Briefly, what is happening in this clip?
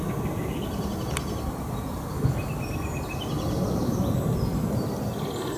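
Several wild birds singing and chirping, in short trills and phrases, over a steady low background rumble.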